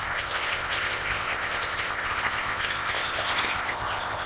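Shallow stream water running steadily over rocks and stones.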